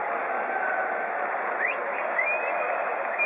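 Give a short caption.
Baseball stadium crowd applauding and cheering from the stands in a steady wash of noise.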